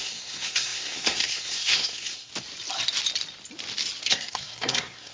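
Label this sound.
coal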